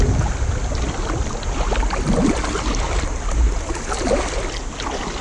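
Kayak paddling on a river: paddle blades dipping and splashing in the water, with a low rumble on the microphone that drops away suddenly near the end.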